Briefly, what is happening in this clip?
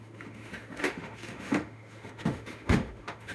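Cardboard box being opened by hand: a string of cardboard knocks and thumps as the lid's tab is worked loose and the lid lifted.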